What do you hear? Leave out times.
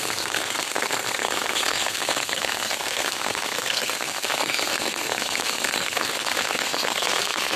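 Steady rain falling on a field of crops and wet ground, an even hiss of many small drop impacts.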